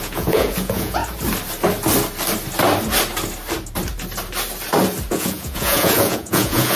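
A cardboard moving box being unfolded and folded into shape: several sharp slaps and knocks of cardboard, with scraping and rustling of the flaps in between.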